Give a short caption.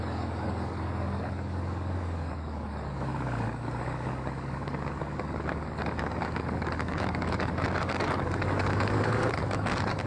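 Small off-road buggy's engine running as it drives, its note rising and falling with the throttle, with wind rushing over the microphone.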